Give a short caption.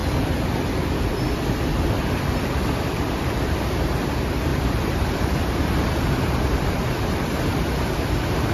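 Ocean surf washing in over shoreline rocks.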